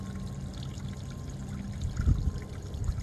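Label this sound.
waterfall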